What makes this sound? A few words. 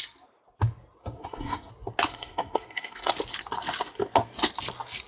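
clicking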